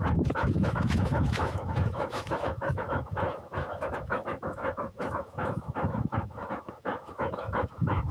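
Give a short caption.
Labrador retriever panting fast and evenly, winded from sprinting up a slope, heard very close from a camera worn on the dog.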